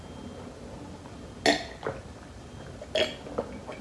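A person gulping water from a glass: two short gulps about a second and a half apart, with a fainter swallow between them.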